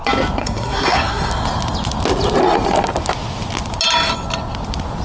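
Irregular clicks, knocks and clatter of camping cookware and plastic food containers being handled, with a few short rustles, over a low rumble.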